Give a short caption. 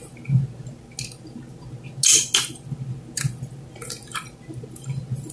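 A person eating fried chicken and sides close to the microphone: irregular chewing and biting sounds.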